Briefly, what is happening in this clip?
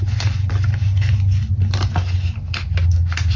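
Paper banknotes rustling and being slid into a thin plastic cash envelope, the plastic crinkling in quick irregular ticks, over a steady low hum.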